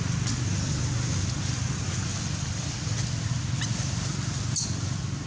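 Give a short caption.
Steady low outdoor background rumble. A few short high-pitched squeaks or chirps sound over it.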